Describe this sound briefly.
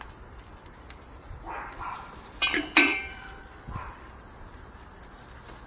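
Metal tongs clinking against a gas grill's grate and a steel bowl as chicken wings are turned.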